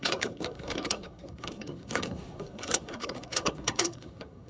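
Metal bull ring tie-down bracket clicking and knocking against the plastic bed-rail slot as it is wiggled while jammed in the stake pocket. With its screws backed out it tilts and catches. Irregular sharp clicks, several a second.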